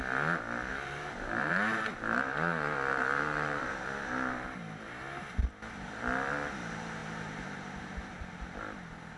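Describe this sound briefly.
Yamaha YZ250F four-stroke single-cylinder motocross bike with an FMF slip-on exhaust, heard from the rider's helmet, revving up and backing off over and over as it is ridden around the track, with scattered sharp knocks.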